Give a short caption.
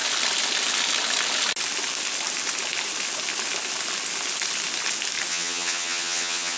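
A thin spring-fed waterfall of many fine streams and single drops falling from a moss-covered travertine overhang, giving a steady, gentle splashing like rain.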